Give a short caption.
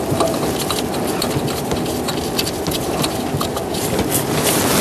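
Scattered light clicks and metallic taps as gloved hands handle and seat a new metal thermostat housing and its mounting bolts on the engine.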